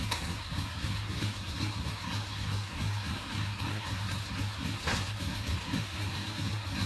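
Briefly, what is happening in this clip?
1967 Triumph TR6's 650 cc parallel-twin engine running moments after being kick-started into life.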